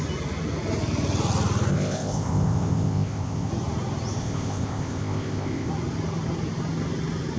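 A motor vehicle's engine running with a steady low hum, growing louder about one to two seconds in and then holding steady.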